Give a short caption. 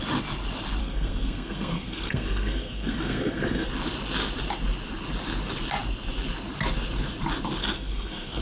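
Scattered metallic clicks and knocks of hand tools working on a Piaggio Si moped engine's crankcase as its halves are split apart.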